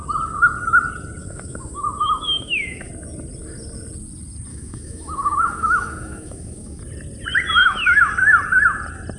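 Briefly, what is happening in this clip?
Birds chirping and singing in short, repeated phrases over a steady high-pitched hiss.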